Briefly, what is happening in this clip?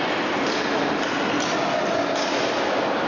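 Ice hockey rink sound during play: a steady hiss of noise with faint voices in the arena, broken by several sharp clicks and knocks of sticks and puck.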